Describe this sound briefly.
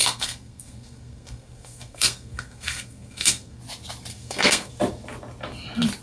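A deck of tarot cards being shuffled by hand.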